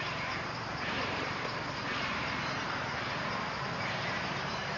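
Steady outdoor background noise with no distinct event standing out.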